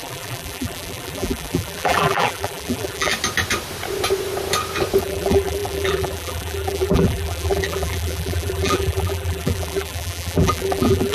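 Hand tools clinking on steel parts: a small spanner tightening the nut on the four-wheel-drive lock lever of a Land Rover Series 3 transfer box's front output housing. Scattered light clicks, with loud metallic clanks about one and a half seconds in and again near the end.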